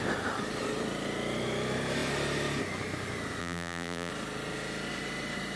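Honda CB250R's single-cylinder engine running as the motorcycle rides uphill on a forest road, heard muffled through a helmet camera's microphone. The engine note drops about three seconds in.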